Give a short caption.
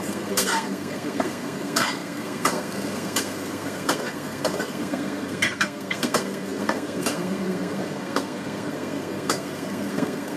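Stir-frying in a wok: food sizzling steadily while a metal spatula clinks and scrapes against the wok many times. A steady hum runs underneath.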